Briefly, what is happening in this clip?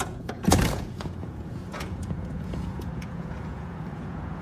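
Door with blinds being unlatched and swung open.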